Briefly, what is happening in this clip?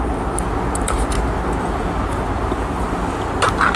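A small plastic yogurt cup being opened by hand: its snap-on plastic cap comes off and the foil seal is peeled back.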